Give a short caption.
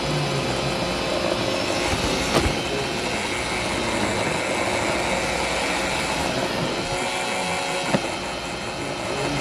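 Roomba robot vacuum running: a steady whir of its motor and brushes, with a few sharp knocks along the way.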